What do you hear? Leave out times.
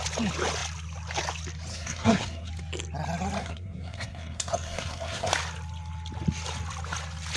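Hands splashing and scooping in shallow muddy water, digging mud out of a hole in the bottom, with water trickling and sloshing.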